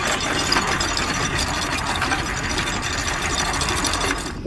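Anchor windlass paying out chain, the links running with a steady rattle over the gypsy and bow roller as the anchor is lowered. It stops near the end.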